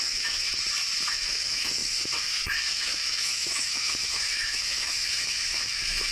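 Spatula stirring thick pumpkin halwa in a non-stick pan: faint scattered scrapes and taps against the pan, with one sharper tap about two and a half seconds in, over a steady high-pitched hiss.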